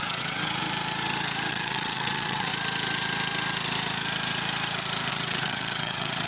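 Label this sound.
lawn mower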